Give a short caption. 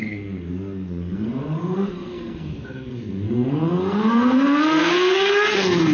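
Sport motorcycle engine revved high and let fall repeatedly during stunt riding.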